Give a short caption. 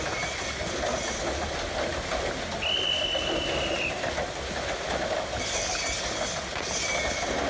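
Steady clattering and rattling of a bull-driven Persian wheel (rahat) and the wooden-and-iron rig that the bulls drag round the well at a run.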